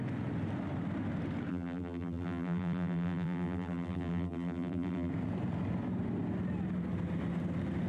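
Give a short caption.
A steady stream of large touring and cruiser motorcycles running past at highway speed, their engines overlapping in a continuous low drone.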